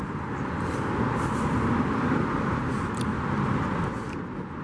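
Steady road traffic noise from the car lanes running beneath the Brooklyn Bridge's pedestrian walkway, a dense rumble that swells a little in the middle and eases near the end.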